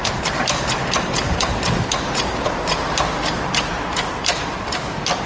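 Hydraulic shop press being pumped to push a stub axle out of a wheel hub: quick, regular sharp clicks, about four a second, spacing out a little near the end.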